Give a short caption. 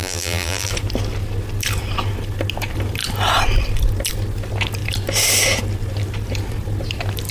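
Close-miked chewing and biting of samosa chaat with ghugni: scattered crisp crunches of fried samosa pastry between softer chewing. A steady low hum runs underneath.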